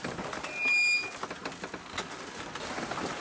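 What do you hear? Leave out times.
Wind and water noise aboard a small sailboat sailing close-hauled.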